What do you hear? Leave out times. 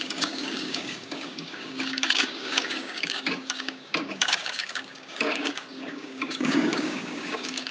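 Irregular small metallic clicks and scrapes of hand tools and a feeler gauge working the rocker-arm adjusters and 10 mm lock nuts of a Honda EU3000i generator engine while the valve lash is set.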